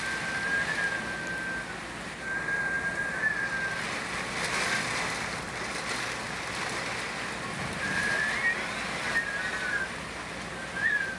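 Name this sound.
rain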